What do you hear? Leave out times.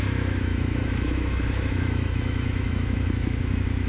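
Honda CRF250L's single-cylinder four-stroke engine running under way, its note rising and falling with the throttle, with wind and road noise over it.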